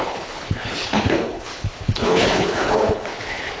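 A few light knocks and some rubbing as a PVC pipe and a cloth are handled on top of a wooden barrel.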